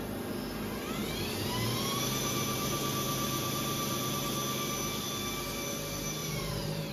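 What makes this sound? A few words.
machining center spindle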